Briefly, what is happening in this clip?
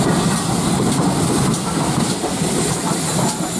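Steam-hauled train of vintage carriages rolling past, wheels clattering over the rail joints with some steam hiss.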